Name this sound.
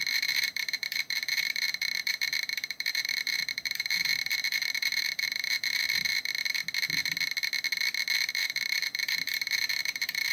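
Geiger counter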